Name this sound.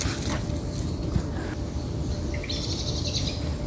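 bird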